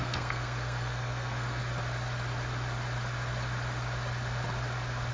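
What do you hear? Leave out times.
Steady low hum with an even hiss beneath it, unchanging throughout: background noise of the recording setup.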